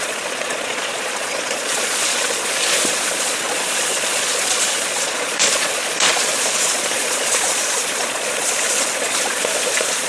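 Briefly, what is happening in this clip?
A steady rushing hiss.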